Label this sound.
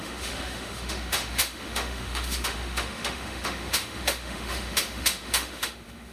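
hand tools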